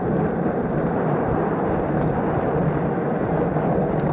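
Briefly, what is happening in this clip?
Steady rush of wind over the microphone and road-bike tyres on asphalt at race speed, with one sharp click late on.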